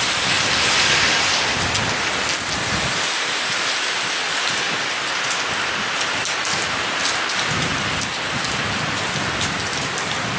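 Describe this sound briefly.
Steady rainfall, an even hiss with individual close drops ticking.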